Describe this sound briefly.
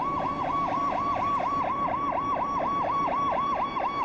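Fire engine sirens cycling through wail, yelp and a fast warble.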